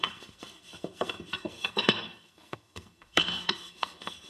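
Wooden rolling pin rolling out a ball of roti dough on a granite countertop: irregular knocks and clacks of the pin against the stone, with a rubbing sound as it rolls, the loudest knocks about two seconds in and again a little after three.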